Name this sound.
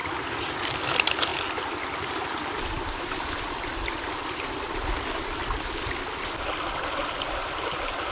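stream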